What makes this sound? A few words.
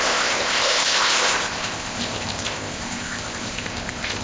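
ocean waves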